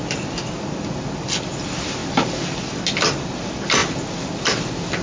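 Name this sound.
model engine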